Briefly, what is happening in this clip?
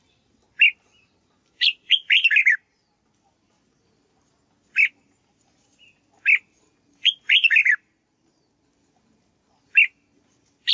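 Red-whiskered bulbul singing.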